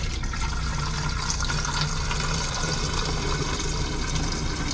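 Liquid poured steadily from a jug into a car's windshield washer reservoir, a continuous splashing fill as the tank is topped up.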